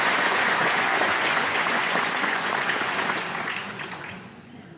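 Large audience applauding, dying away about four seconds in.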